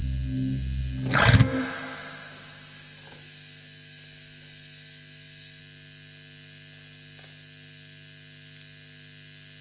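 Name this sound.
guitar amplifier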